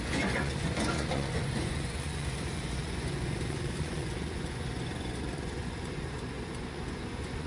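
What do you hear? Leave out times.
Truck engine idling from inside the cab, a steady low hum.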